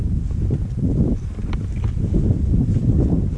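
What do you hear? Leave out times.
Wind buffeting the microphone in uneven gusts, with boots crunching and clicking on loose rock and scree as a hiker climbs a rocky gully.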